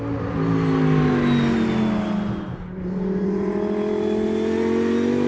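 Audi R8 LMS Ultra GT3 race car's V10 engine. The revs fall for a couple of seconds, there is a brief dip about two and a half seconds in, then the revs climb steadily as the car accelerates.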